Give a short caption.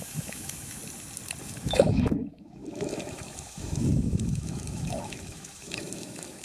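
Underwater audio from a snorkeller's camera: scattered sharp clicks.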